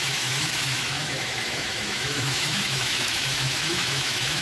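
Breaded chicken pieces deep-frying in hot oil: a steady sizzle, with a low hum underneath.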